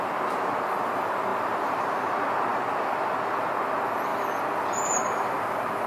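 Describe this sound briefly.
Steady outdoor background hum at an even level.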